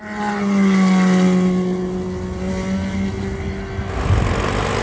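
Race car engine holding one steady note for about three seconds, then fading out, with a low noisy rumble taking over near the end.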